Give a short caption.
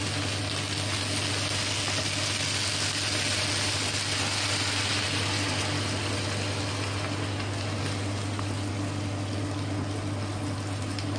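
Sliced onion, carrot, potato, okra and peppers sizzling steadily in hot oil in a frying pan, with a little water just added.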